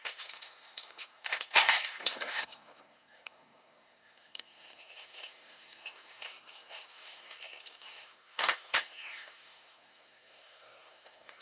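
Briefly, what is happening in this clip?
Loose steel nuts, washers and bolts clinking and rattling against each other as they are picked through and slid around by hand on a workbench, with many sharp metal clicks and some scraping.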